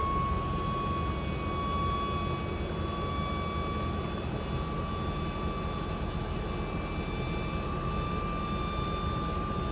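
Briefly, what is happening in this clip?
Dump truck's hydraulic hoist pump whining steadily as the dump bed lifts, its pitch creeping slowly upward, over a steady low rumble.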